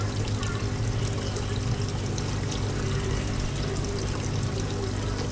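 Water trickling steadily into the tub over a constant low hum.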